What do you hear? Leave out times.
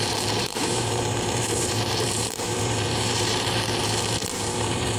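A 1000-amp stick-welding arc burning continuously on a 3/4-inch Cor-Met F25 electrode as a bead is dragged along: a steady, loud crackling hiss with a low hum underneath.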